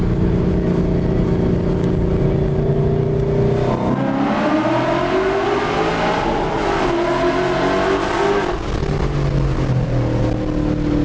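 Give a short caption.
A 2011 Mustang GT's 5.0 Coyote 32-valve V8, fitted with a cold-air intake, tune and full stainless exhaust, heard from inside the cabin while driving.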